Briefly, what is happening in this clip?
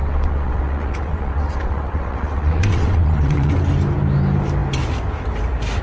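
Hand trowel stirring and scraping soil and ash in a plastic tub: a scatter of short scrapes and taps.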